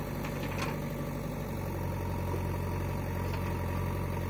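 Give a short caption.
JCB 3DX backhoe loader's diesel engine running steadily as the backhoe digs soil, its low hum growing stronger and weaker as it works. A few brief knocks sound now and then.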